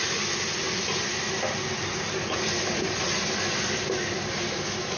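Curry masala sizzling in an open pressure cooker while a wooden spatula stirs it, with scattered light scrapes and knocks of the spatula against the pot.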